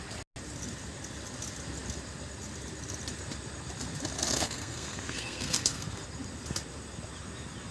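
Plastic salt packet rustling and crinkling in short bursts as it is handled and salt is sprinkled over small raw fish in a steel plate, over a faint steady hiss.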